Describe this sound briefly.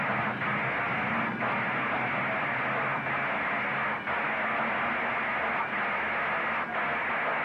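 A pack of Modified stock cars running together on the track: a loud, steady wash of engine noise with a few brief dips, dull and muffled at the top end.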